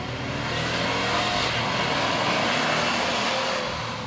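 A car driving past on a road: the tyre and engine noise swells as it approaches, is loudest as it passes for a couple of seconds, then drops away near the end.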